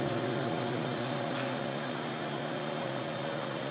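Steady electrical mains hum with a stack of even overtones, heard under the last electric keyboard notes as they fade away.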